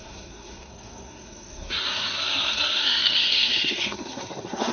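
An insect buzzing steadily for about two seconds, starting and stopping abruptly. Near the end an animal calls, its pitch sliding up and down.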